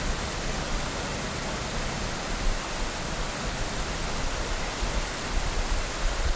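Wide, multi-tiered river waterfall: water rushing steadily over several stepped rock ledges, a continuous even rush with no let-up.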